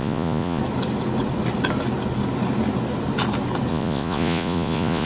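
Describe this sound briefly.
Close-miked chewing and wet mouth smacking of someone eating sauced fried chicken, over a steady low hum.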